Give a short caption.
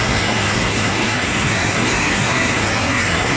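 Fast brown floodwater of the swollen Xibi Xibi river rushing along its channel, a steady even rush of churning water.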